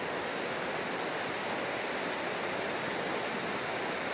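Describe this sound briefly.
Steady, even rushing noise of sea ambience with no distinct splashes or other events.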